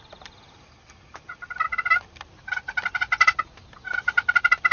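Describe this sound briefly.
Wild turkey calls.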